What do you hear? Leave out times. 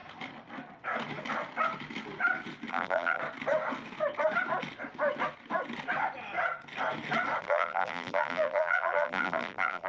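Two dogs barking and yipping rapidly and almost without pause, the excited barking of dogs worked up on their leads to bite a decoy's bite pillow in protection training.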